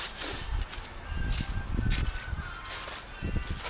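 Footsteps on wet ground with low wind and handling rumble on a handheld microphone, plus a faint steady high tone lasting about a second and a half in the middle.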